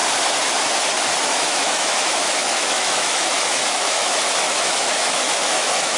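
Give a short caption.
Shallow rocky stream flowing over stones and small riffles: a steady rush of running water.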